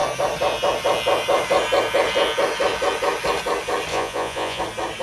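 Battery-powered Lionel Thomas & Friends Ready-to-Play toy locomotive under way, its onboard sound system playing a steady steam chuffing at about five chuffs a second.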